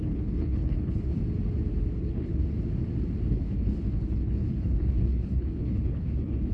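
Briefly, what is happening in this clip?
Airbus A320neo cabin noise on descent: a steady low rumble of airflow and its Pratt & Whitney geared turbofan engines, with faint engine tones drifting slightly in pitch.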